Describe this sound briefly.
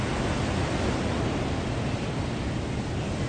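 Heavy storm surf breaking on a sand and pebble beach, a steady rush of waves, with wind rumbling on the microphone. The big surf is driven by a hurricane just off the coast.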